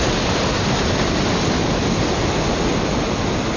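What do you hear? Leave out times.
Ocean surf breaking and washing up over shallow sand, a steady rushing of waves and foam.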